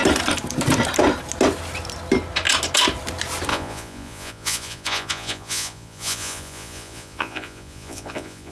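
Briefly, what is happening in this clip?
Metal hand tools and moped parts clicking and clinking during assembly.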